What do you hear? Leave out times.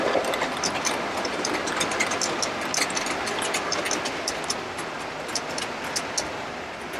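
OO gauge model trains running on the layout: a steady rolling rush of wheels and motors with many quick clicks of wheels over rail joints and pointwork.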